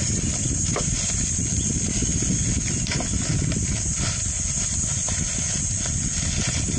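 Plastic packaging bag crinkling in the hands as it is unwrapped, a few soft crackles over a steady low rumble and a steady high hiss.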